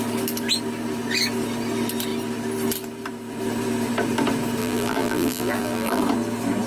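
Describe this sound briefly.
Sharp clicks and clacks of a spatula and pan lid against a steel frying pan on a gas stove, scattered irregularly over a steady low hum.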